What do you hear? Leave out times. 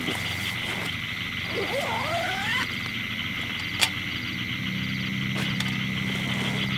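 Night chorus of frogs: a steady, fast-pulsing trill.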